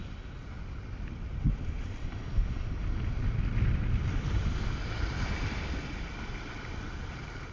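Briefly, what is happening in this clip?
Small waves breaking and washing through shallow surf on a sandy beach.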